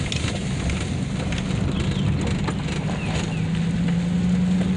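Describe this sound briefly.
Vehicle driving heard from inside the cab: a steady low engine hum over tyre and road noise, with scattered light clicks of loose grit crackling under the tyres.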